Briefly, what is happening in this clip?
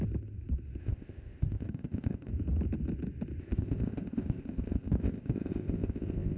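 Fireworks going off in a dense barrage: many sharp bangs and crackles, one after another, over a constant deep rumble, all very loud.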